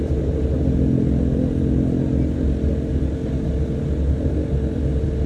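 Embraer EMB-120 Brasilia's Pratt & Whitney Canada PW118 turboprop running at low power while the aircraft taxis after landing, heard from the cabin beside the engine. It is a steady drone, with a held hum over a low rumble.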